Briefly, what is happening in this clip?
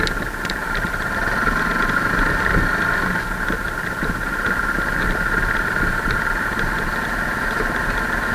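A single-cylinder Yamaha 660 dual-sport motorcycle running steadily at low speed on a rough dirt track, heard from the bike. A few clusters of sharp clicks and ticks rise above it.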